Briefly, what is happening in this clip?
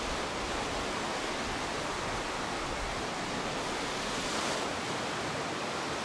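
A steady, even rushing noise.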